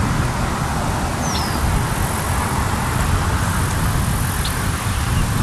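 Outdoor ambience with a low steady rumble and a light hiss, and two brief, faint high bird chirps, one about one and a half seconds in and one near the end. No siren is sounding.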